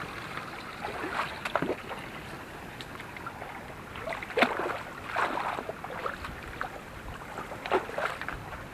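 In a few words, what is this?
wading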